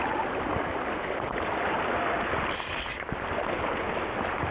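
Sea water lapping and washing against shore rocks, a steady rushing noise, with one sharp click about one and a half seconds in.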